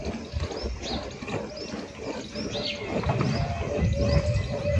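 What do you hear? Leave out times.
A water buffalo being milked by hand into a steel pail.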